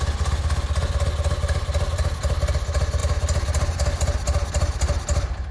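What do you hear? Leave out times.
1974 BMW R90S's air-cooled 898 cc flat-twin boxer engine running unevenly on choke just after a cold start.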